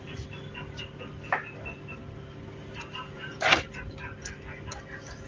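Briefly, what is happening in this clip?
Stiff card stock being handled and folded by hand on a cutting mat: a few sharp taps and light rustles.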